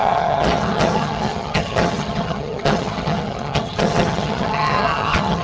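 Aerial firework shells bursting overhead in an irregular series of about a dozen sharp bangs.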